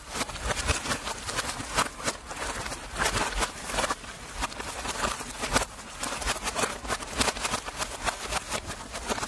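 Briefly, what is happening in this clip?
Sotol heads being tossed into a steaming pit oven: a dense, irregular run of knocks, thuds and crackles as they land on the hot stones and on one another.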